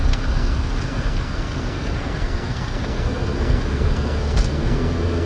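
Car cabin road noise while driving: a steady low rumble of the engine and tyres, with a few light ticks. About three seconds in, a low steady hum joins the rumble.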